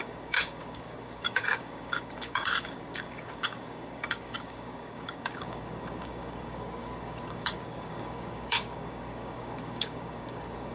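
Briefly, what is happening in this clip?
Close-up eating sounds from a bowl of beef bone soup.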